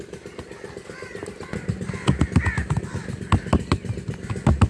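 Crows cawing repeatedly, with sharp slaps in quick pairs, about one pair a second in the second half, as roti dough is patted flat by hand.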